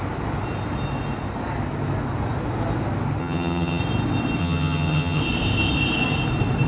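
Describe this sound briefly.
Steady low background rumble and hiss.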